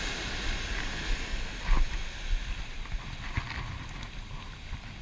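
Wind buffeting the microphone over the wash of ocean surf, with a couple of light knocks about two and three and a half seconds in.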